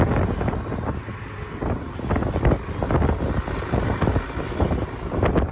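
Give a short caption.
Wind buffeting the microphone in irregular gusts while riding pillion on a motorcycle, with the bike's engine running underneath.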